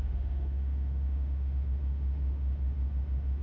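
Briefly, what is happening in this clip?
Scania truck's diesel engine running with a steady low drone, heard from inside the cab as the truck pulls up a snowy road.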